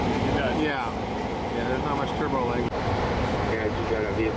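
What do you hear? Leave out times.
Cab interior of a 2015 Chevrolet Silverado HD pickup accelerating hard up a grade: its Duramax turbodiesel engine runs under load over road and wind noise.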